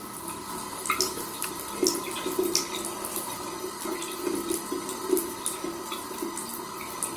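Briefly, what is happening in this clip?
A thin stream of water runs from a bidet tap into the ceramic bowl, broken by many small splashes and clicks as a cat paws at the stream.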